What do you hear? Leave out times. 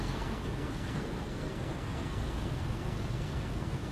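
Motor grader's diesel engine running steadily under load as its blade pushes and spreads loose gravel, with gravel grinding along the blade.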